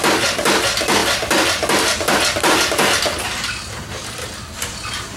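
Plastic foam-dart toy blaster clicking over and over as its mechanism is worked, about two or three sharp clicks a second. The clicks thin out and fade after about three seconds. The blaster is out of darts and will not fire.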